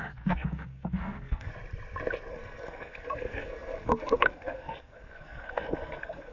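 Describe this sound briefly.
Shallow lake water sloshing and splashing as people wade through it, with irregular splashes over a low rumble.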